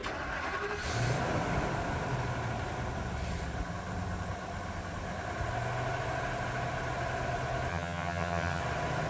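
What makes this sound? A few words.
truck engine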